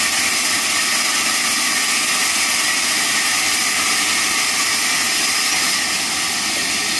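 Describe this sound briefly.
Large vertical band sawmill running with a steady high hiss as boards are fed through its blade, with a few short knocks of wood being handled on the table.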